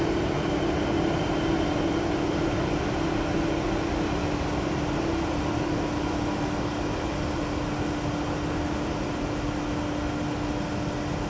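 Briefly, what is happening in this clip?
Steady drone of a Boeing 747-400F's four turbofan engines at taxi power, heard from a distance, with a constant low hum.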